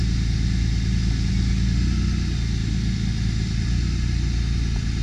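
The engine of a 2013 Dodge Ram 5500 bucket truck running steadily at idle while the truck's Altec aerial boom is being lowered.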